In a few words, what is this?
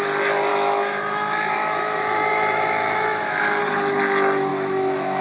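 jet boat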